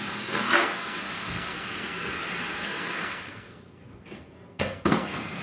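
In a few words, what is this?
vacuum cleaner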